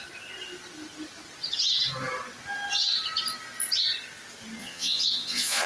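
Indian ringneck parakeet giving faint, short, high chirps every second or so, with a brief harsh rasping note near the end.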